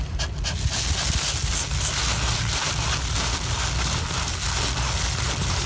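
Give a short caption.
Toy poodle in labour panting hard with open mouth, her breathing irregular: the laboured breathing of a whelping dog in pain.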